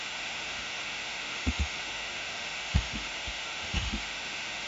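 Steady hiss of an open microphone with a few faint, short low thumps: a computer keyboard's spacebar being pressed.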